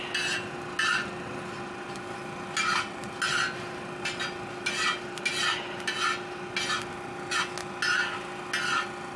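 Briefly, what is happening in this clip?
Metal spoon stirring and scraping roasting coffee beans across the steel pan of a disco.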